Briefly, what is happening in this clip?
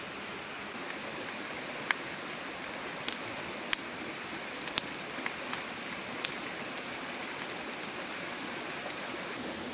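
A large whole fish grilling on wooden sticks over an open wood fire.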